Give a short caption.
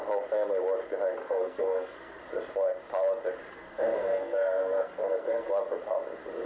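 A man speaking on an old low-fidelity tape recording, the voice thin and muffled.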